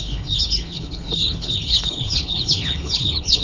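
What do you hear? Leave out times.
Newly hatched chicks peeping, a rapid unbroken stream of short high chirps.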